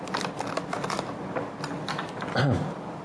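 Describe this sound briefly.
Scattered small clicks and handling noises as a man drinks water.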